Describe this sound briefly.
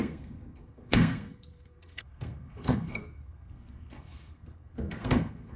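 Hand rivet gun setting rivets into aluminum braces: a long series of sharp clacks and snaps as the handles are squeezed and the mandrels break off.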